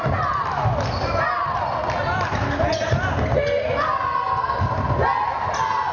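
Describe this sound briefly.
A basketball dribbling and bouncing on a hardwood gym floor during live play, with many short, high squeaks from sneakers on the court and the echo of a large gym.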